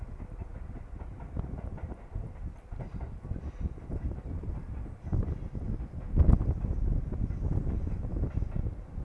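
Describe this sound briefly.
Wind buffeting the microphone: a low, uneven rumble that rises and falls in gusts.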